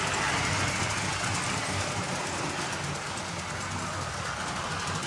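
LEGO electric trains running on plastic track: a steady motor whir with fast, even clicking from the wheels.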